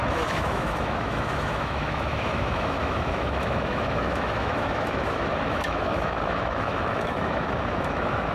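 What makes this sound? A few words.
helicopter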